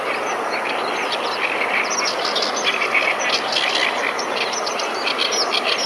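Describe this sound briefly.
Small songbirds singing and chirping busily, with short overlapping trills and twitters throughout, over a steady background hiss.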